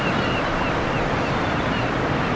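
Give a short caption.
Baltic Sea surf washing steadily onto the beach.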